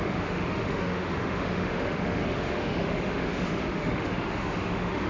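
Steady low rumble with a faint constant hum: the background noise on a ship's open deck in port, wind on the microphone mixed with the ship's running machinery.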